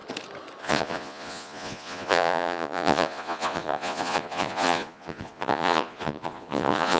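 Plastic shrink wrap torn off a sealed trading card box and crumpled by hand: a dense run of crinkling and crackling with many sharp clicks, loudest in the middle.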